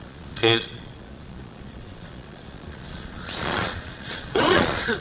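A man's two loud, explosive bursts of breath from the throat and nose, about a second apart, the second one louder, as in a sneeze or a fit of coughing.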